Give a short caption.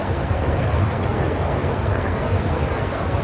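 Steady rush of a fast-flowing river running high in spring.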